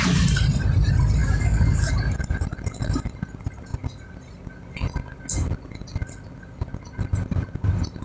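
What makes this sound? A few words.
vehicle engine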